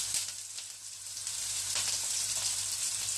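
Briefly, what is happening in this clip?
Hot oil sizzling in a wok around cumin seeds, green chilies and curry leaves as sliced onions drop in, with three sharp clicks of the spatula against the steel plate it is scraping the onions off.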